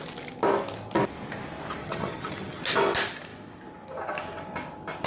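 Clear plastic bag crinkling and crackling as a hair dryer is slid out of it, with a handful of sharp crackles about half a second in, around two and a half seconds in and near the end.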